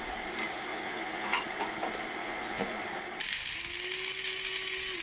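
Electric blade coffee grinder, run by pressing its lid down, whirring steadily as it grinds coffee beans for about two seconds, starting suddenly and cutting off near the end. Before it, a few soft taps as a paper filter is set into a pour-over dripper.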